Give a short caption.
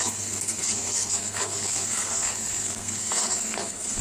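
Sliced onions and dried red chillies frying in mustard oil in a steel kadhai, sizzling steadily while a spatula scrapes and clatters against the pan as they are stirred. The onions are being fried until done, as the base of the masala.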